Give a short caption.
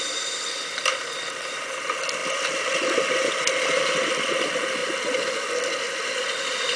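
Scuba regulator breathing heard underwater.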